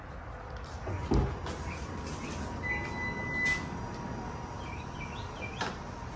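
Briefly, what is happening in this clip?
Power sliding door and VMI Northstar in-floor wheelchair ramp of a 2014 Toyota Sienna operating.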